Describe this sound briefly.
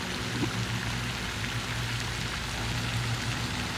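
Steady, rain-like hiss of water splashing from a lake's spray fountain, over a low steady hum.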